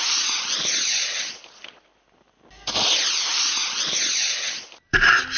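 Cluster of large solid-fuel model rocket motors burning with a loud, wavering rushing hiss for about a second and a half, then cutting off as the seat is launched; the same burn is heard again after a short quiet gap. Near the end, a rougher run of knocks and scraping.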